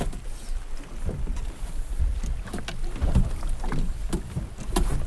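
A small boat on open water: wind rumbling on the microphone, with irregular sharp knocks from the boat and the water against it.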